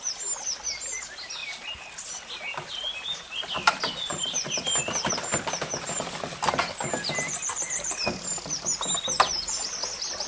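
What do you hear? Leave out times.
A wire whisk beating gram-flour pakora batter in a plastic bowl, in two spells of quick rhythmic strokes, with spoon clicks and a sharp knock between them. Small birds chirp and trill throughout.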